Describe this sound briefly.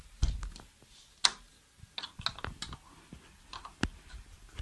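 A screwdriver clicking and scraping against the metal hinge fittings of a PVC window sash as the hinge tongues are levered out of their seats, in irregular sharp clicks.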